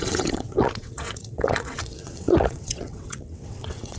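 Close-miked drinking from a glass: a slurping sip at the start, then three loud gulping swallows about a second apart.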